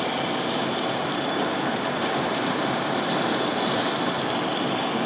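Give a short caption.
Metal lathe taking a facing cut across a large spinning disc under a coolant jet: a steady machining noise.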